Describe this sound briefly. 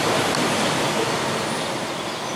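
Märklin HO-scale AC model trains running on the layout: a steady running noise of wheels on track.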